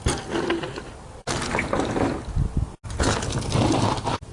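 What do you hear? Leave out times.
Mountain bike riding over a dirt trail.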